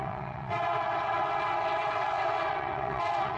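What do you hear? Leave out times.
Nathan K3 five-chime air horn on a Union Pacific EMD SD70M locomotive sounding for a grade crossing: a blast, a shorter blast.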